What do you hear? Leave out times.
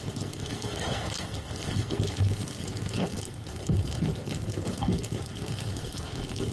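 Wood fire crackling in a traditional firebox (agungi) being stoked to heat the ondol room floor, with scattered knocks and scrapes of sticks being pushed in and rearranged.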